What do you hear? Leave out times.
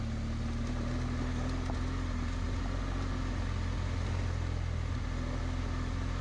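BMW R1200GS Adventure's boxer-twin engine running steadily at low, nearly even revs while the motorcycle is ridden along a gravel track.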